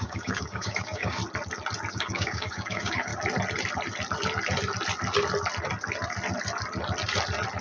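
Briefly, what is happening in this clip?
Curry gravy boiling hard in a kadhai over a full gas flame: a steady, dense bubbling and crackling as fried fish pieces are put into it.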